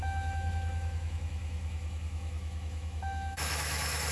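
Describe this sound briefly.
The 5.7 L Hemi V8 of a 2014 Ram 1500 with 195,000 miles, running steadily at idle.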